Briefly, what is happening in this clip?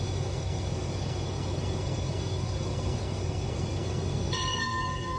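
Diesel passenger train standing at the platform, its engine running with a steady low rumble.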